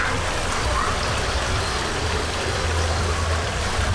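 Steady outdoor background noise with a low rumble underneath.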